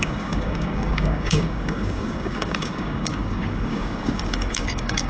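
Irregular sharp metallic clicks and clinks of climbing gear, carabiners and quickdraws knocking together, with one louder clack about one and a half seconds in and a quick run of clicks near the end.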